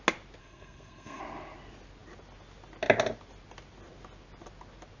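Small metal clicks and clinks of hand work on a portable generator's carburetor: one sharp click near the start, then a short clattering burst about two and a half seconds in, followed by a few light ticks.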